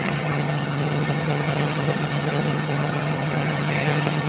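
Single-engine cabin cruiser's engine running slowly in reverse as the boat pushes back through harbour ice: a steady low drone, with a few faint clicks.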